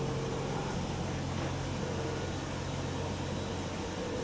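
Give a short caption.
Cabin noise of a Kinkisharyo light rail car running on track: a steady rumble with humming tones from the electric drive that shift in pitch now and then.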